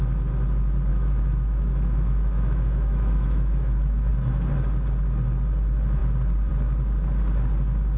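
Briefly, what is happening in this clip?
Steady, loud rumble of a John Deere harvest machine's diesel engine and drivetrain running at working speed, picked up by a camera mounted on the machine, with faint steady whine tones above it.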